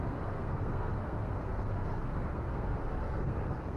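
Passenger train moving slowly through a station, heard from the side of a coach: a steady low running rumble.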